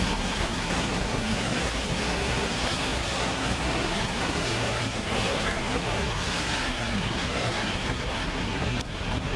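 Wind blowing over the camera's microphone, a loud, even rushing hiss.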